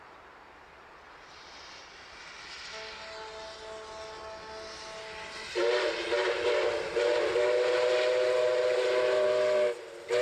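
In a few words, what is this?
steam train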